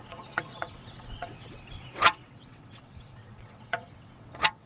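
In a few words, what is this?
boat knocks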